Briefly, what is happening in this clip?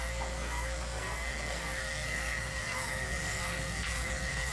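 A few sharp clicks.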